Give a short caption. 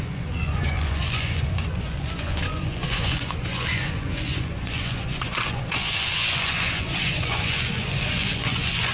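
Dry lumps of sand-cement mix crushed and crumbled by hand over a bucket of muddy water.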